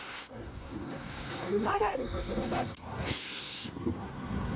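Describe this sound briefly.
An open-top jeep's engine runs with a steady low pulse.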